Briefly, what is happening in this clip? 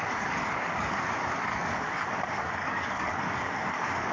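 Crawler bulldozer working, a steady broad noise of its diesel engine and tracks.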